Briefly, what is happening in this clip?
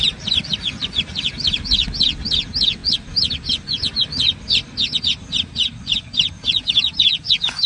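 Young chicks peeping without pause.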